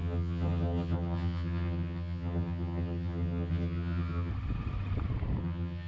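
Wind buffeting the microphone over the low, steady running of a Honda Transalp XL600V's V-twin engine while riding, with scattered knocks and rattles from the rough unpaved track.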